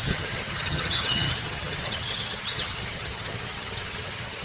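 Birds of a morning chorus singing: several short, high chirps and trills in the first two seconds, then fading to a faint background, over a few soft low thuds near the start.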